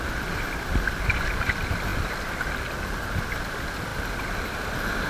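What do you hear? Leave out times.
Steady wash of wind and shallow surf water, with a few faint ticks.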